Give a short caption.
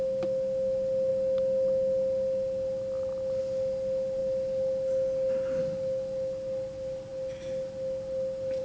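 A singing bowl ringing one steady, nearly pure tone.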